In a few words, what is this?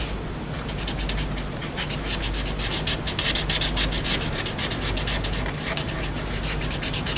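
marker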